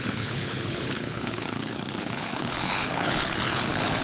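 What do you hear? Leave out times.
Several vintage twinshock motocross bikes racing, their engines revving up and down continuously as the pack accelerates away.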